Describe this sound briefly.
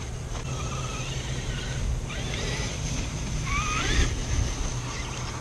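Traxxas X-Maxx RC monster truck landing a jump on grass: its electric motor whine falls away while it is airborne.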